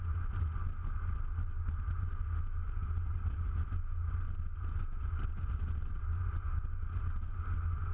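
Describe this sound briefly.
Nissan 370Z's 3.7-litre V6 running through its stock exhaust while driving, under a heavy low rumble of wind and road noise on an exterior-mounted camera.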